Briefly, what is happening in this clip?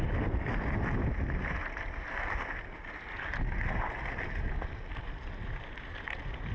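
Wind buffeting the microphone of a chest-mounted GoPro Hero3 while cycling, a loud steady rumble with occasional sharp clicks.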